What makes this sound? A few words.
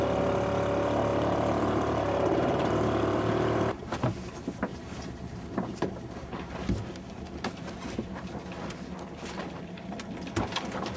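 boat engine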